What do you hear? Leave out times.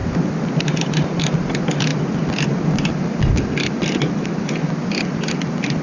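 A run of small, sharp, irregular clicks as a hand tool turns out the air-fuel mixture screw on a Harley-Davidson Sportster CV carburetor.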